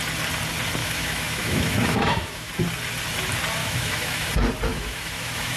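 Broccoli (from frozen) and sliced onion sizzling steadily in a hot nonstick skillet. A knock comes about two seconds in and a heavier thud a little before five seconds.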